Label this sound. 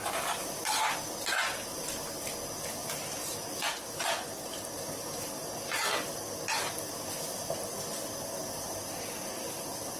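frying pan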